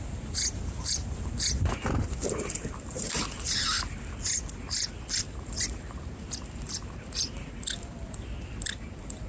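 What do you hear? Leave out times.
Red-whiskered bulbul nestlings begging.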